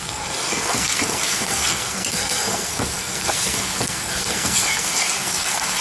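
Chopped onions sizzling in hot oil in a stainless steel kadai while a plastic spatula stirs them, with scattered scraping taps against the pan. The sizzle grows a little louder about half a second in.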